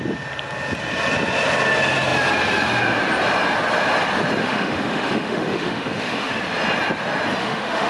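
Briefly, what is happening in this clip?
Diesel-hauled container freight train passing close by at speed.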